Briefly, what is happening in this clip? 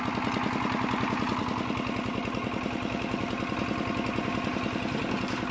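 Portable drum concrete mixer's small engine running steadily, with the drum turning a load of gravel and wet cement.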